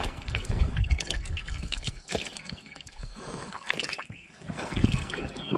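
Small boat being rowed: oars dipping and dripping, with irregular light splashes and knocks.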